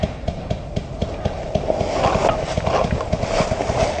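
Footsteps on dry leaf litter: a run of quick, irregular low thuds with the rustle and crunch of leaves, louder in the middle of the stretch.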